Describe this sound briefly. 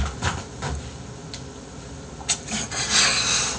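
Light clicks and knocks of wooden chopsticks against bowls and the table, scattered through.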